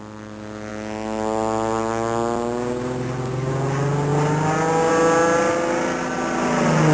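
A jet aircraft flying past. The engine sound swells over several seconds and is loudest near the end, where its pitch drops sharply as it passes.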